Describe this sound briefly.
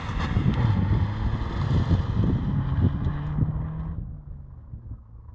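Fiat Punto engine revving hard, its pitch rising and dropping.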